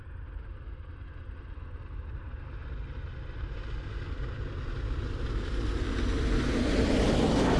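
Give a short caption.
Union Pacific Big Boy No. 4014, a 4-8-8-4 articulated steam locomotive, approaching at speed.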